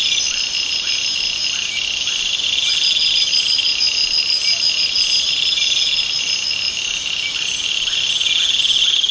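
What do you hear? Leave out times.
Chorus of insects trilling.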